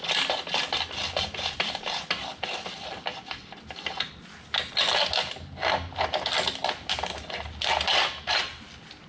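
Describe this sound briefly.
Hand ratchet clicking in quick runs as it unscrews a threaded bushing press tool from a just-installed poly trailing arm bushing.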